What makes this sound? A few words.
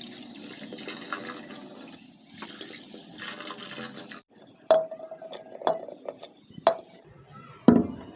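pouring water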